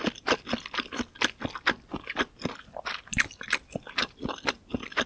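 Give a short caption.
Close-miked mouth sounds of a person chewing soft, spicy Korean fish cake (eomuk).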